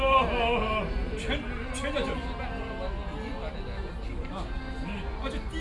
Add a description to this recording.
A group of elderly people are practicing singing chorus, Binaural recording, Zoom H6+ Soundman OKM II ( SoundMap20131122- 6 )